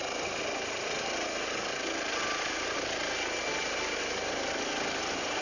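Eurocopter EC135 air ambulance helicopter running at flight rotor speed as it lifts off: steady rotor noise with a thin, high turbine whine over it.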